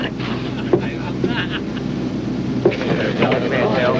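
Onlookers' voices murmuring over a steady low hum, with two sharp clicks, about a second in and near three seconds, as wooden chess pieces are set down on the board.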